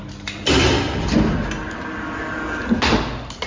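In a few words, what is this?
elevator gate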